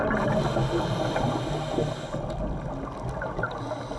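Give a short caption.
Scuba regulator breathing heard underwater.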